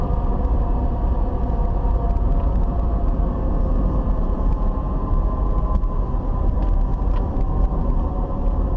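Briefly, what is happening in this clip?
A car heard from inside its cabin while driving.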